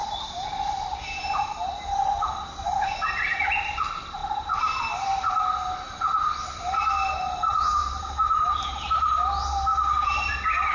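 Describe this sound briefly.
Several birds calling.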